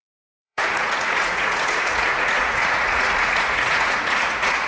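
Audience clapping, cutting in suddenly about a second in and holding steady.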